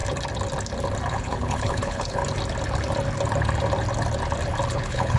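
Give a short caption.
Small tabletop water fountain running: water trickling steadily from one pot to the next and splashing down into a pebble-filled basin.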